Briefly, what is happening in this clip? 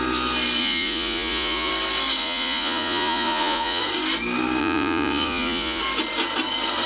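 Mini stainless-steel table saw running with a steady motor whine while its blade cuts a small block of wood.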